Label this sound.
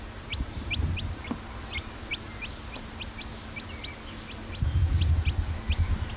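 bird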